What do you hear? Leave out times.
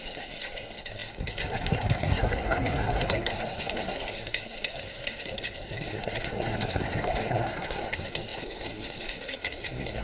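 Scuba diver breathing underwater through a regulator.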